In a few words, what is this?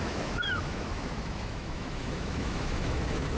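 sea waves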